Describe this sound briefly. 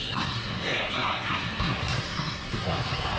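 Indoor volleyball play on a hardwood gym floor: the ball being struck and bouncing, sneakers squeaking, and players calling out, all echoing in a large hall over a steady low rumble.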